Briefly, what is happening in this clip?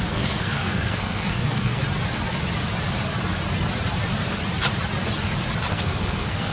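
Forest ambience: a steady high-pitched insect drone with faint, repeated rising chirps over a low rumble, broken by a few brief sharp clicks.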